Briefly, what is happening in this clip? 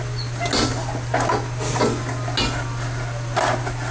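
Carbon steel wok knocking and scraping against the gas stove's burner grate as it is tilted and set down, a dozen or so scattered metal clanks over a steady low hum.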